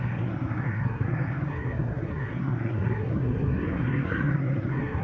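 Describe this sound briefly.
Outdoor park ambience.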